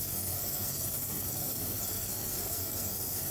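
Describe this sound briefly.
Bell 407 helicopter's Rolls-Royce 250 turboshaft engine running at ground idle with the rotor turning, a steady high turbine whine over a low rumble, while the helicopter warms up on the pad before lift-off.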